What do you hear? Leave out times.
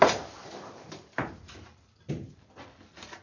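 Hammer blows and knocks against stone and timber.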